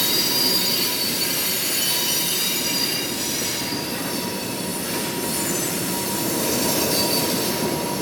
Sound effects > Vehicles
A freight train leaving Portland Oregon, going over a bridge, but there is another layer of bridge above the train so it has some reverberation as though it was in a tunnel.